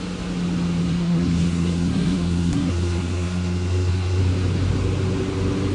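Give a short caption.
Cars driving past one after another, lowered minivans among them, their engine notes rising and falling as they come up the road and pull away.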